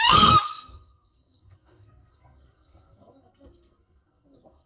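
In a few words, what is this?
junglefowl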